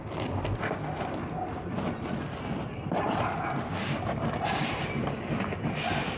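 Thin plastic courier mailer bag being torn open by hand, with crinkling and rustling in several spells and a sharp crack of the tearing plastic a little over two and a half seconds in, against cardboard of the shoe box inside.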